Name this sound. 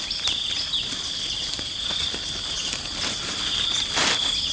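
insects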